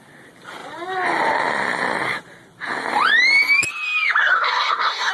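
A loud, rough, raspy yell about half a second in. After a short break it gives way to a young child's high scream, which rises sharply, holds, then breaks down into wavering sobbing cries.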